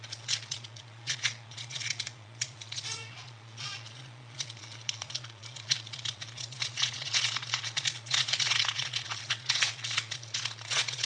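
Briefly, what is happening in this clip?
Pokémon booster pack's foil wrapper crinkling and tearing open.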